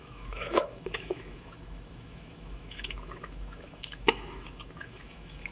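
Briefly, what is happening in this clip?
A person biting and chewing soft melon slices close to the microphone: faint chewing with irregular short clicks and mouth smacks scattered throughout.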